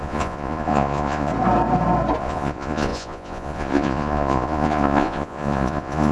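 Doosan DX55 mini excavator's diesel engine running under load, with wavering hydraulic whine. Scattered knocks and scrapes come from the bucket working hard soil.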